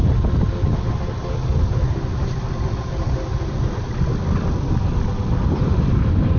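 Motor scooter engine running steadily while riding, with wind rumbling on the microphone.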